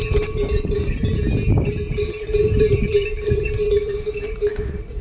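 The bell on a pack yak's neck clanks and rings steadily as the yak walks by, then fades near the end. A low rumble runs underneath.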